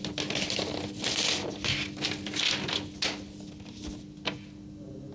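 Sheets of paper rustling as hands swap one document for another: a run of irregular rustles and crinkles lasting about four seconds, stopping about a second before the end, with a faint steady hum underneath.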